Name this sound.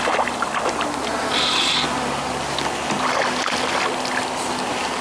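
fish splashing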